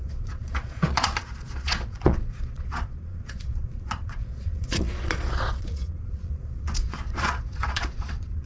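Batter being spooned from a mixing bowl into thin disposable aluminium foil pans: irregular crinkling of the foil and scrapes and clicks of the spoon.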